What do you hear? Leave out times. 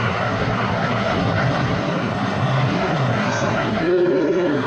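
Kenworth W900 semi trucks' diesel engines running steadily as the rigs pull out with flatbed trailers.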